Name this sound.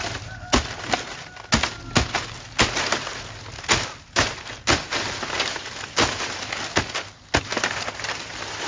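hand tool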